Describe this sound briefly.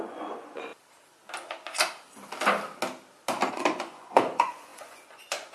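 A run of sharp clicks and knocks from kitchen handling.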